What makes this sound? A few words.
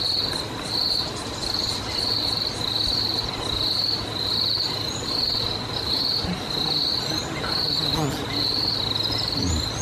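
insect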